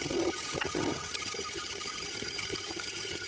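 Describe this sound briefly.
Anet A8 3D printer printing, its stepper motors whirring steadily as the print head and bed shuttle, with a pitched whine that comes and goes.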